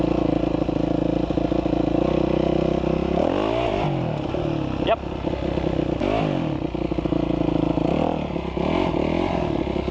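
Dirt bike engine running at a steady pitch, then revved up and back down three times from about a third of the way in.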